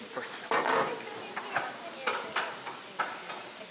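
A roomful of people moving about among folding chairs: a sharp clatter about a second in, then scattered knocks and clicks, over low murmuring voices.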